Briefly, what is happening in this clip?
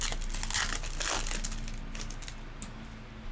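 Foil wrapper of a Topps Chrome baseball card pack being torn open and crinkled.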